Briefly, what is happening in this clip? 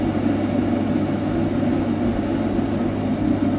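A steady, unchanging low rumble with a constant hum underneath, like a machine or appliance running.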